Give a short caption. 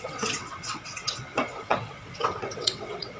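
Close-up eating sounds of spicy noodles: wet slurps and mouth smacks as strands are sucked in, with small clicks of forks against plates.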